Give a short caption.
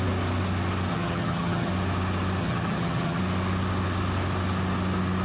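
Old Manitowoc crawler crane's engine running steadily with a low, even drone as the crane swings and hoists its clamshell bucket.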